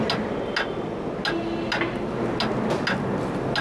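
Clock ticking: sharp, regular clicks a little under two a second, in an uneven tick-tock rhythm.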